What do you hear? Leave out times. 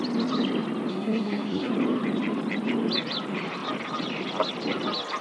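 Outdoor birdsong.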